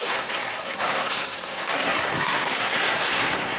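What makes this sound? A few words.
rain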